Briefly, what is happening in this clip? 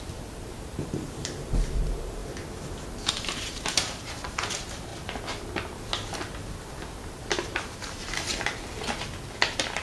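A sheet of origami paper being handled, creased and unfolded by hand.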